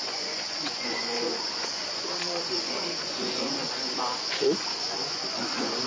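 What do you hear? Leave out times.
Steady, high-pitched drone of an insect chorus.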